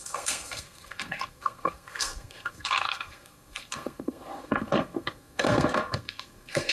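Plastic housing of an Enel X JuiceBox EV charger clicking, scraping and knocking against its wall mounting bracket as its two back screws are worked into the bracket's hooks. The loudest knocks come about five to six seconds in.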